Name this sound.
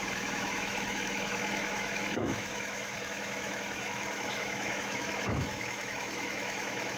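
car engine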